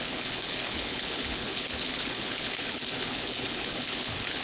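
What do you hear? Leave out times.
Chopped ground beef and onions sizzling on a hot stovetop griddle: a steady frying hiss with scattered small crackles.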